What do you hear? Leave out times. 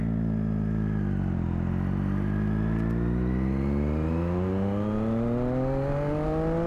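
Triumph Daytona sport motorcycle engine under way.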